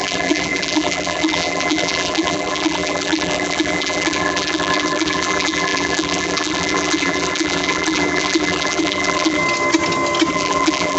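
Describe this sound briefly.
Old 26 HP desi diesel engine running steadily, belt-driving a chakki flour mill.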